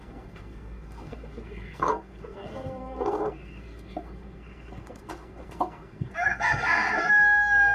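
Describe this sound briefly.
Chickens calling in a coop: soft clucks.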